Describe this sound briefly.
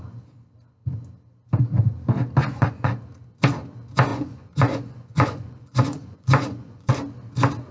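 Kitchen knife chopping a green bell pepper on a cutting board.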